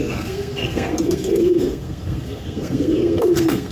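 Domestic pigeons cooing: several low, warbling coos, the loudest about one and a half seconds in and again near the end, with a few faint clicks among them.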